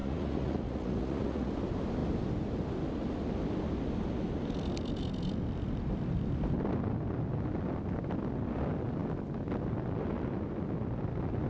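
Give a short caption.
Steady rush of wind buffeting the microphone of an onboard camera on a radio-control model aircraft in flight.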